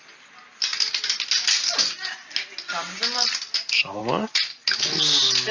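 Poker chips clicking and clattering as a player pulls a larger bet out of his chip stack, starting about a second in, with quiet talk at the table over it.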